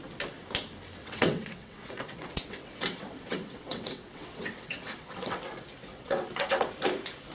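Scattered small clicks, knocks and rustles of people handling things at desks in a quiet room: plastic water bottles and sheets of paper. The knocks come irregularly, several a second at times, with no steady sound under them.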